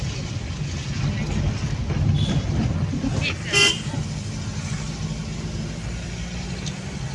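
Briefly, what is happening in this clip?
Steady low rumble of a car's engine and tyres heard from inside the cabin while driving.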